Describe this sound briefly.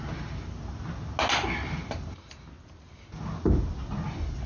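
Farrier's hammer and steel horseshoe clinking as the shoe is worked on a horse's hoof: a few sharp metallic clinks.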